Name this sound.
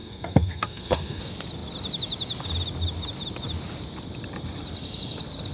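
insects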